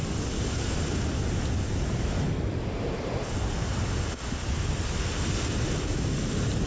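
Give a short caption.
Surf breaking and washing up the beach, with wind buffeting the microphone as a steady low rumble.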